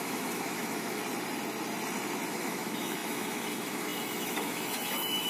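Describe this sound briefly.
JCB JS81 excavator's diesel engine running steadily.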